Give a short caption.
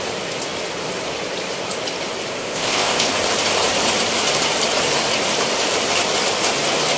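Steady rain falling on leaves and a tiled roof, with no other sound.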